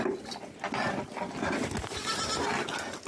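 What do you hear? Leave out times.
Young goats bleating a few times at close range, with rustling and brushing noise as a goat rubs its fur against the phone.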